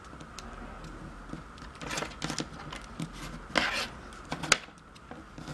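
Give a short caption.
Stiff origami paper rustling and being creased by hand, mixed with sharp taps and clicks as a plastic ruler is handled and set down on a cutting mat.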